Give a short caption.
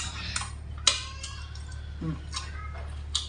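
Spoon and chopsticks clinking against a stainless steel food tray and bowls while eating.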